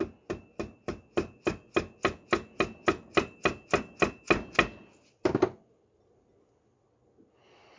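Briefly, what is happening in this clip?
A mallet tapping the rotor shaft of a Century Centurion B1000 pool pump motor, seating its new bearing in the bottom of the motor housing.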